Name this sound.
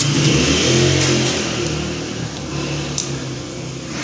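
vehicle engine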